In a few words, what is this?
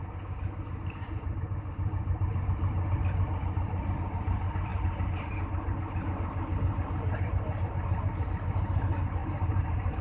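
bus engine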